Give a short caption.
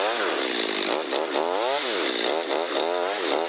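Small petrol engine running, its pitch swinging up and down over and over in quick succession, as in sped-up time-lapse audio.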